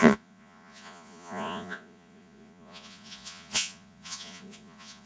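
A man laughing under his breath: a sharp breathy burst near the start and a short voiced laugh about one and a half seconds in. Scattered small clicks and taps follow in the second half.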